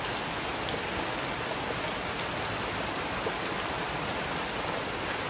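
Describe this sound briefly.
Steady rain falling: an even hiss with scattered faint ticks of individual drops.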